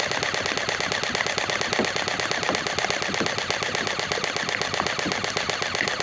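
G&G Raider CM16 airsoft electric rifle firing full auto: its gearbox and piston cycle in a steady, rapid, unbroken stream of shots. The gun runs on a 9.6-volt, 1600 mAh battery.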